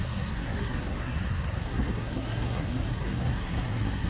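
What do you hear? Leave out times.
Single-cylinder engine of a Bajaj Avenger 160 Street motorcycle running steadily at riding speed, with road and wind noise.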